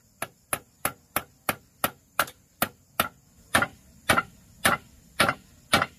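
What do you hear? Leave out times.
Hammer blows on wood.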